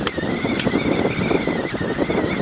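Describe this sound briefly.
Mountain bike rolling down a rough dirt trail, heard from a camera mounted on the handlebar: a continuous rattle and crunch of the tyres and bike over the bumps.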